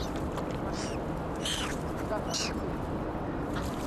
Quai Lucien Lombard, Toulouse, France - at the water’s edge
gull, duck, sound of water
at the water’s edge, walker speaks, noise from the city and traffic in the background
Capatation ZOOMH6